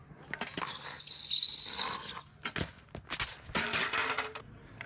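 Stunt scooter wheels rolling on concrete with a high, steady squeal for about a second and a half, then a series of sharp clattering knocks as the scooter and rider crash to the ground, with a burst of scraping in the middle.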